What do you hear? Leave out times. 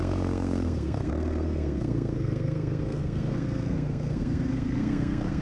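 KTM dirt bike engine running with the rider aboard, its pitch rising and falling with the throttle.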